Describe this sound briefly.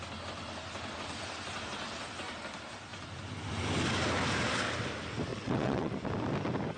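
Passenger trains passing close by, with the steady clatter of coaches over the rails.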